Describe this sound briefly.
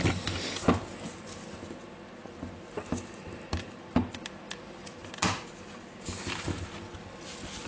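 Plastic and metal parts of a DeWalt DCH273 cordless rotary hammer being handled and seated during reassembly: irregular clicks, taps and light knocks as the gearbox assembly and trigger switch are fitted into the plastic housing.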